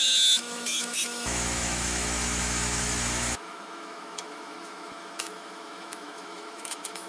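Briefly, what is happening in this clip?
Short scraping and rubbing on metal with scattered clicks.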